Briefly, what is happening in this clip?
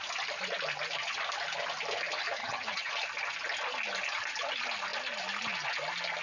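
Many thin streams of water dripping and trickling off a mossy rock overhang into a small pool, a steady splashing that stays even throughout.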